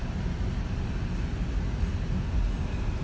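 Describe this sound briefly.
Steady engine and tyre rumble heard inside the cabin of a 4x4 driving along a rutted dirt track.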